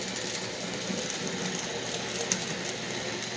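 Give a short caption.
Model trains running on layout track: a steady rolling rattle from the wheels and motors, with frequent small clicks.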